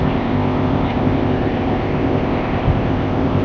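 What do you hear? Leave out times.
A diesel-hauled freight train of sliding-wall wagons rolls away along a curved branch line, a continuous rumble of wheels on rails that slowly grows quieter as the train recedes.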